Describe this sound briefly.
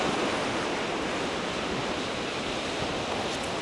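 Ocean surf washing steadily onto a beach, with some wind on the microphone.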